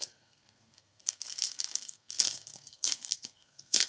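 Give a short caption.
Plastic wrapping and cardboard packaging being handled.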